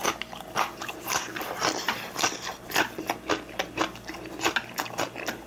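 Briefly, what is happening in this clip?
Close-miked mukbang chewing of crunchy onion kimchi and other side dishes: a steady run of small crunches and wet mouth clicks.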